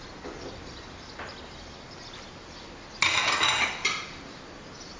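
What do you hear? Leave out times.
Metal spoons and forks and porcelain plates clinking and clattering as they are wiped with a towel and set down on a wooden table, in a few short bursts.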